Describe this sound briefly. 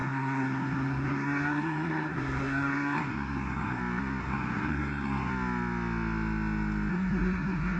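Ducati 1299 Panigale S's 1285 cc Superquadro V-twin at full track pace, revving up and down as the bike brakes into corners, blips down through the gears and drives back out. The engine note rises and falls over and over, with sudden pitch steps at each gear change.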